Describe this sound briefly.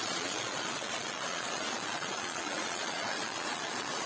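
Waterfall: a steady rush of falling water, with a few light clicks.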